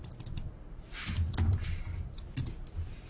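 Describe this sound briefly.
Computer keyboard typing: irregular keystrokes in small runs.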